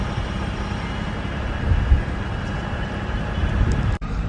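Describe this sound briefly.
Ford F-150 3.5L EcoBoost twin-turbo V6, fitted with a CVF dual cold air intake, running with a low steady rumble.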